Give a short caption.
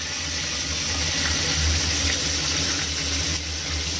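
Steak sizzling in oil in a small frying pan, over a steady low mechanical hum.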